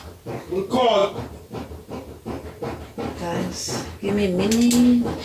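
A woman's voice making wordless sounds: a short rising and falling vocal sound about half a second in and a held hum that dips and rises near the end. Light clicks and rustles of small plastic parts and cable being handled run underneath.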